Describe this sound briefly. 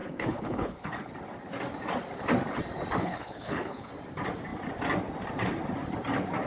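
Hyundai crawler excavator at work: its engine runs under a high metallic squeal, with clanks and knocks of metal on rock.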